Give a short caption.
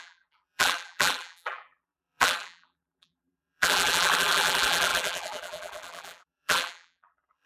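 Gas blowback airsoft rifles, a VFC HK416A5 among them, firing loud sharp single shots and quick doubles.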